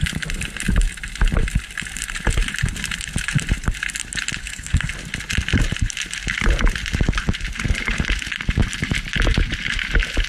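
Underwater sound heard through an action camera's waterproof housing: many irregular clicks and crackles over a steady hiss.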